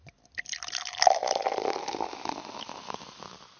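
Liquid pouring and dripping, a run of small splashes that starts with a few drips, swells and then fades away.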